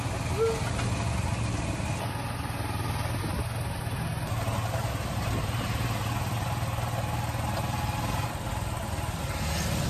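Steady engine rumble and road noise from inside a moving passenger vehicle, heard from the passenger seat. A short squeak sounds about half a second in.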